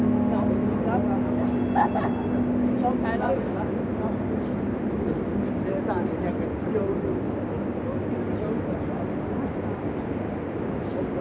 Cathedral, Bern, Switzerland - Church bells at noon from the top of the Cathedral of Bern
Church Bells at noon from the top of the Cathedral of Bern (Switzerland)
Recorded by an ORTF setup Schoeps CCM4 x 2
On a MixPre6 Sound Devices
Recorded on 24th of Feb. 2019 at 12:00
Sound Ref: CH-190224-04
24 February 2019, 12:00